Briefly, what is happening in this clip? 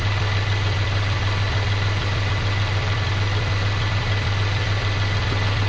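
Kubota compact tractor's diesel engine idling steadily, a constant low drone heard close up from the operator's seat.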